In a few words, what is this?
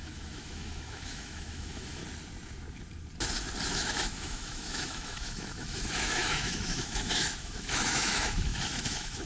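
wind noise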